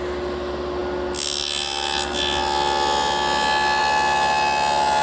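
Table saw with a stacked dado blade running, then cutting a rabbet along the edge of a cabinet panel: about one and a half seconds in, the steady hum of the free-running blade gives way to a much louder, hissing cut that carries on to near the end.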